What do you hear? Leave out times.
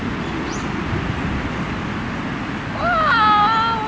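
Steady low rush of wind on the microphone.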